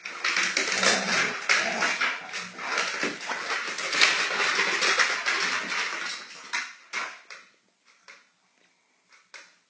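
Two basset hounds play fighting: a dense, rough scuffle of noisy movement with many quick knocks for about seven seconds, then dying away to a few scattered taps.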